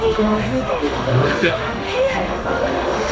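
Indistinct talking and chatter, voices at a steady level with no clear words.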